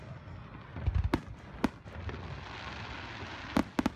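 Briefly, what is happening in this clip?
Aerial fireworks shells bursting in sharp booms.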